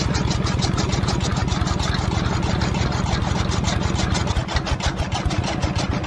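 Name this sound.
chaff cutter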